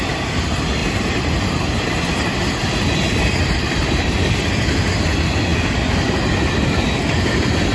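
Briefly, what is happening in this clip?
Florida East Coast freight train's boxcars and tank cars rolling past at close range: steady, loud noise of steel wheels running on the rails.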